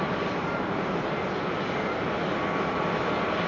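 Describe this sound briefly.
Airbus A350-941 airliner's Rolls-Royce Trent XWB jet engines running, a steady rush with a faint whine through it.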